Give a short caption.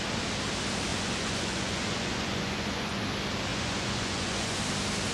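Steady, even hiss with a constant low hum underneath, the background noise of an old videotape recording. No hoofbeats, mallet strikes or voices stand out.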